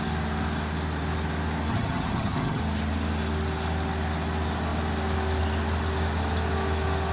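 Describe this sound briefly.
Diesel engines of a Bobcat S450 skid steer loader and an Ashok Leyland dump truck running steadily as soil is loaded into the truck.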